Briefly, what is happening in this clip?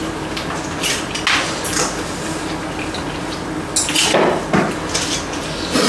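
Chopsticks and spoons clinking and scraping against bowls and a pot during a meal, in scattered short knocks with a few louder clatters.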